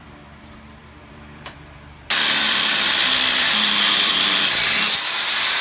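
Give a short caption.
Angle grinder cutting through a steel bar clamped in a bench vise.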